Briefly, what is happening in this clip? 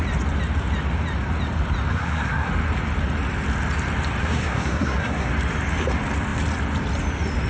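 Steady outdoor ambience of wind and water with a deep rumble, and a few faint high bird chirps.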